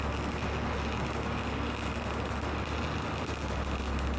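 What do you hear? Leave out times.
Electric arc welding on a vertical joint: the arc crackles and sizzles steadily without a break, with a low hum underneath.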